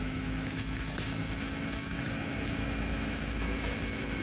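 Two inverter-driven air-conditioner rotary compressors running unloaded on the bench, a steady low hum. A single sharp click about a second in.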